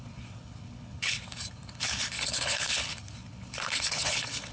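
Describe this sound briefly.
Pencil writing on paper: irregular bursts of scratchy strokes with short pauses between them, and a few sharp ticks.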